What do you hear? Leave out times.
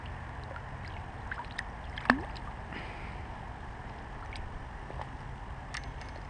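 A hooked bluegill being played at the surface and stripped in on fly line by hand, with faint splashing over a steady low rumble.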